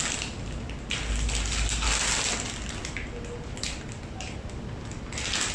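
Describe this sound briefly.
Plastic packaging and bags rustling and crinkling on and off as wrapped parts are handled and lifted out of a cardboard printer box.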